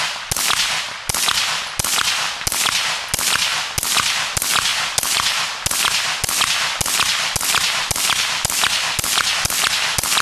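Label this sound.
rifle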